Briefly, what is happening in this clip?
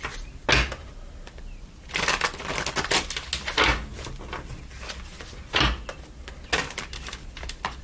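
A deck of tarot and oracle cards being shuffled by hand: bursts of papery rustling and flicking, with sharp taps now and then.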